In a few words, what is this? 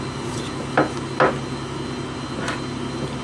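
knife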